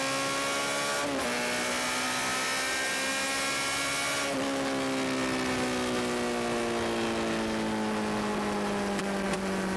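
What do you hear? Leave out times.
Honda CBR1100XX Super Blackbird's inline-four engine, loud through a Takkoni exhaust with straight pipes in the mufflers, pulling hard through the gears.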